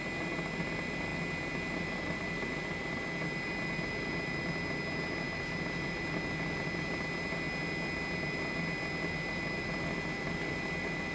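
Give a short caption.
Helicopter engine and rotor running steadily, an even rushing noise with a constant high whine.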